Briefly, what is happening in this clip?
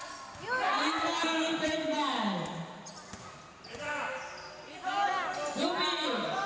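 A basketball being dribbled and bounced on the court floor during live play, under players and spectators calling and shouting.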